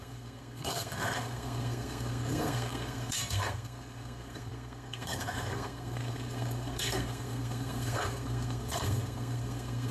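A slotted spatula stirring chopped pak choi and vegetables in a stainless-steel pot, with irregular scrapes and knocks against the pot every second or so over a steady low hum.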